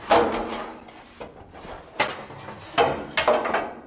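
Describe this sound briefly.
A steel dash panel being handled and worked into place inside an old car body.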